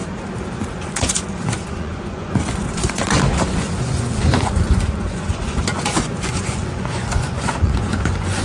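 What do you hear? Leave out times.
Scissors cutting through packing tape on a cardboard parcel, with tape tearing and the cardboard box being pulled open. Sharp clicks run throughout.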